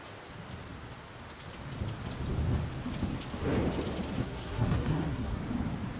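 Steady rain falling, with a low rolling rumble of thunder that builds from about one and a half seconds in and peaks around the middle.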